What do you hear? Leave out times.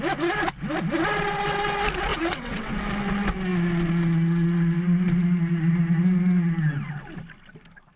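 Turnigy 3974-2200KV brushless motor of a Graupner Mega Dragstar III RC boat whining at speed, its pitch rising and falling with the throttle.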